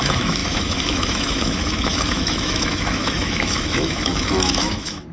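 Pieces of sierra mackerel frying in a pan of hot oil: a loud, dense sizzle full of small crackles and pops, which cuts off suddenly near the end.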